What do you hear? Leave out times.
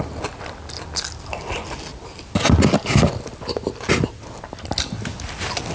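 Close-miked biting and chewing of a crispy fried flauta, with irregular sharp crunches.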